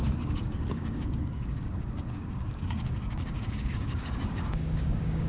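A Maltese dog panting, over a steady low rumble of wind on the microphone. Near the end a quick run of bright chime notes comes in.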